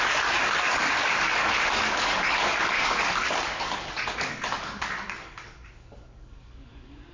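Audience applauding, the clapping dying away about five seconds in, leaving quiet room sound with a few stray knocks.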